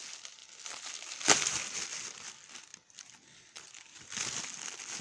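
Packaging crinkling and rustling as a delivery box is unpacked by hand, with one sharp crackle about a second in and another stretch of rustling near the end.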